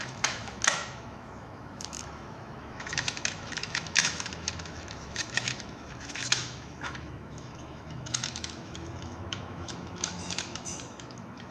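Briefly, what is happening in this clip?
Hard plastic clicking, tapping and snapping as a ThunderCats ThunderRacer toy vehicle is handled, its clear canopy and parts moved and fitted. The clicks come irregularly, some in quick clusters.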